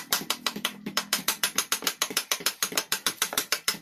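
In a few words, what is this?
ratchet wrench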